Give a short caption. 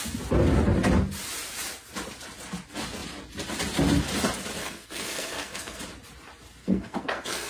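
Kitchen rummaging: several separate knocks and thumps, like cupboard doors closing and things being moved about.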